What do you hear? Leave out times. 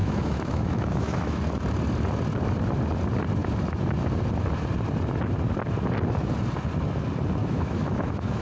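Motorcycle running along a road with wind rushing over the microphone, and a vehicle horn honking.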